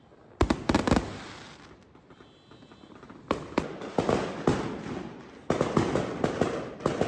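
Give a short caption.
Aerial fireworks bursting: a dense, near-continuous run of sharp bangs and crackles.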